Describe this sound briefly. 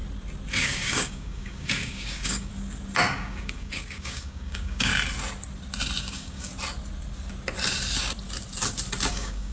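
Kitchen knife dicing bell peppers on a wooden cutting board: irregular crisp cuts through the pepper flesh.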